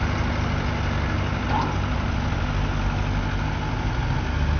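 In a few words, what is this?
diesel engine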